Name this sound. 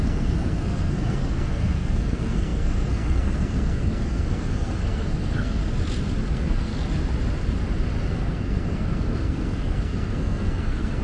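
traffic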